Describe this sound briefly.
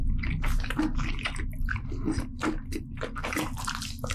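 A person biting and chewing a large piece of salmon nigiri close to the microphone: a run of quick wet clicks and smacks over a low rumble.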